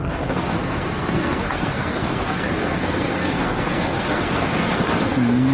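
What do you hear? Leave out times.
Car driving on an unpaved mountain road: steady engine and road noise with scattered sharp ticks of stones and gravel under the tyres.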